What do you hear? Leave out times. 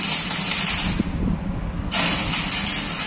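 Electric arc welding on the steel of a dump truck's door.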